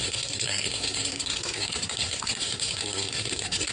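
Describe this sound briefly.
Rule bilge pump in a Hobie Outback fishing kayak running, pumping flood water out of the hull: a jet of water spurts from the side outlet and splashes onto the hull and grass, with a low steady hum underneath.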